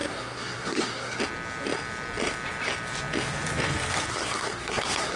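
A crunchy snack being chewed close by: irregular crisp crunches, about two a second, over a faint steady electrical hum. Near the end a steady beep-like tone starts.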